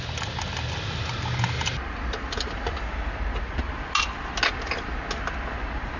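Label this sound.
plastic panel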